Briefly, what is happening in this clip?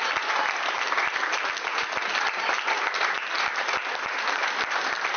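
Audience and cast applauding together.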